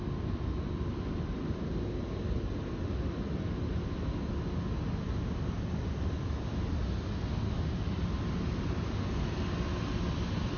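Steady low rumble of a heavy truck's Weichai diesel engine idling.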